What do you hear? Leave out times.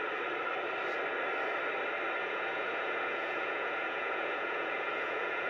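CB radio receiver hissing with steady static on AM channel 28 (27.285 MHz) while the operator listens for skip, the thin, band-limited hiss of a weak or empty channel.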